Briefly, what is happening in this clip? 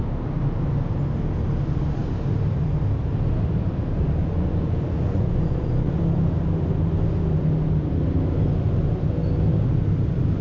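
Steady city street traffic noise: a continuous low rumble of cars going by on a busy road.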